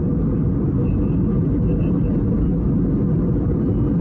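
Steady low roar of a jet airliner in cruise, the engine and airflow noise heard inside the cabin.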